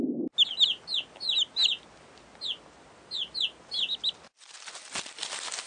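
Chicks peeping: about a dozen short, high peeps, each falling in pitch, some in quick pairs and threes. They follow a brief low underwater whale sound, and near the end they give way to crackling rustle of wood-shaving bedding.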